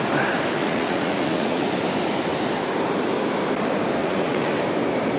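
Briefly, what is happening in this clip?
Sea surf on the shore, a steady rush of noise without a break.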